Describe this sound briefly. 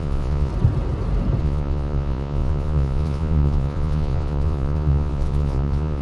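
Car interior road noise while driving on a wet road: a steady low rumble of tyres and engine.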